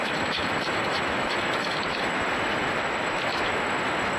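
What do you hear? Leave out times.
European hedgehog chewing and crunching dry food pieces.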